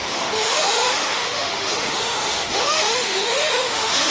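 Several small nitro-fuel RC truck engines running at high revs, their high-pitched whine rising and falling as they throttle up and back off through the corners.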